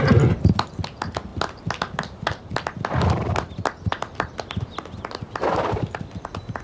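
A horse walking on the ground: a run of irregular hoofbeats and light knocks, several a second.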